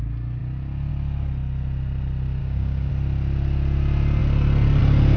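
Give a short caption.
CFMoto CForce 520L ATV's single-cylinder engine running under changing throttle while snow plowing.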